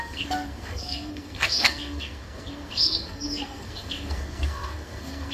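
Birds chirping in short, scattered high calls, with a low short note repeating about twice a second beneath them.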